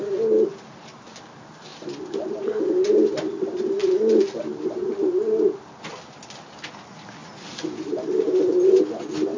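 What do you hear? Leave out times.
Domestic pigeons cooing in several bouts of low, rolling coos.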